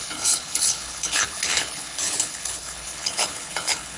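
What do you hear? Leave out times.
Onions and tomatoes sizzling in hot oil while a steel perforated ladle stirs and scrapes them round a wok-shaped pan, with irregular sharp clicks as the ladle knocks the pan. The tomatoes are being fried soft enough to mash into the onions.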